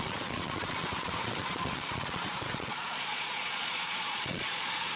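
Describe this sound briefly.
Stationary sawmill saw running and cutting bengkirai hardwood timber into beams, a steady hissing machine noise.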